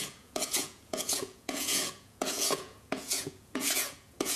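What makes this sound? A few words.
putty knife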